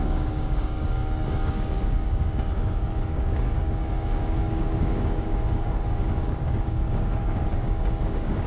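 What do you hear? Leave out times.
Yamaha single-cylinder motorcycle engine cruising at highway speed, a steady droning note with wind rumble on the microphone.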